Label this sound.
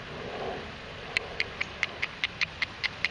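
duck call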